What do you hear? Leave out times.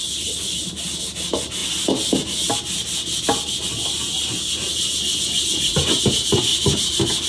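Gloved hand scrubbing the inside of a rusting steel wok with Bar Keepers Friend cleanser, a steady rasping hiss of scouring to get the rust off. Occasional sharp knocks of the wok against the stainless steel sink run through it.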